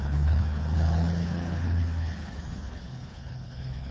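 Diesel engine of a semi truck hauling a loaded dump trailer, pulling away down the road with a low, steady drone. It fades about two-thirds of the way through, then grows louder again near the end.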